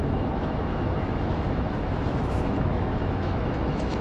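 Steady low background noise of a room, an even hum and hiss with no distinct events.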